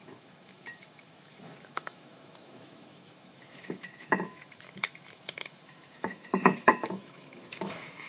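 A cat eating dry kibble from a ceramic dish: crunching, with clicks and clinks of kibble and teeth against the dish. They come in short clusters, loudest about two-thirds of the way through.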